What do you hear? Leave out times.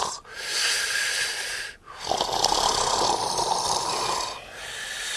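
A person snoring in bed.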